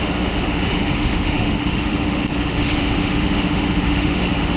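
ZCU-20 (GE U20C) diesel-electric locomotive running with a steady low drone as it approaches at the head of a passenger train, growing slightly louder.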